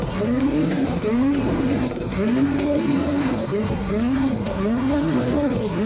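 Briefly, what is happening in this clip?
Polaris snowmobile engine revving hard and easing off over and over.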